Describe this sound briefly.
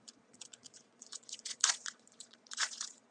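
Wrapper of a Fleer Metal Universe football card pack being torn open and crinkled: irregular sharp crackles.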